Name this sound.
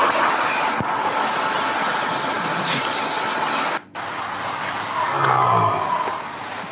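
sigh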